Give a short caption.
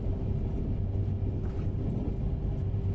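Inside a TER passenger train running along the line: a steady rumble of the wheels on the rails with a steady hum over it, and a few short faint clicks.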